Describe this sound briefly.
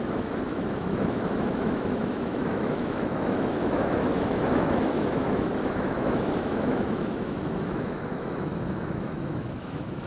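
Rushing wind noise and electric-motor propeller noise picked up by the onboard keychain camera's microphone on an EasyStar 2 foam RC plane in flight.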